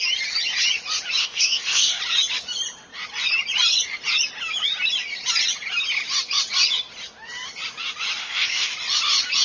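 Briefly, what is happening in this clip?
A large flock of red-and-green macaws calling, many squawks overlapping into a continuous din.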